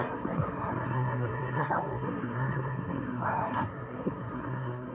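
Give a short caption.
Tanker truck's diesel engine passing close and pulling away up the road, its sound fading steadily, with a few sharp clicks.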